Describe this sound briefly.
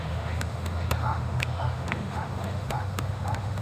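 Distant shouts and calls of soccer players across the field.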